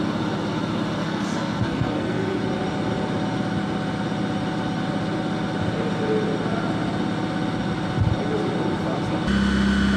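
Haas VF-6/50 vertical machining centre running: a steady mechanical hum with several steady tones and a couple of short clicks. About nine and a half seconds in it steps up louder with a strong low hum.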